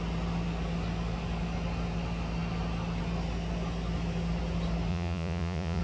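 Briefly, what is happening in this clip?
A steady low machine hum with one constant drone note that never changes for the whole stretch.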